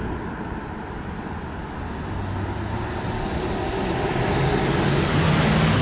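An SUV drives past in the oncoming lane. Its engine and tyre noise swells to a peak about five and a half seconds in, then fades, over a steady low rumble from riding along on a mobility scooter.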